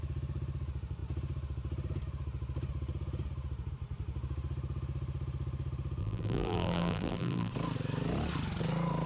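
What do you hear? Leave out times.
Beta trials motorcycle engine idling steadily close by.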